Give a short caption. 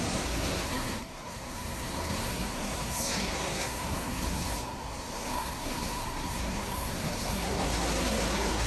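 Maxis automatic carpet washing machine running, its rotating brush discs scrubbing a wet, foamy carpet: a steady motor hum under a dense hiss of brushes and water.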